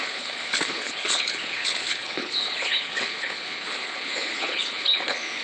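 Footsteps on dirt and stones, a few steps about half a second apart and one more near the end, over a steady outdoor background.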